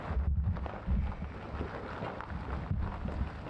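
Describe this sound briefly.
Diesel truck running under way, a steady low engine drone buried in heavy road and wind rumble.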